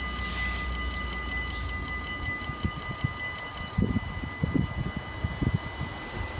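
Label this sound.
level crossing bell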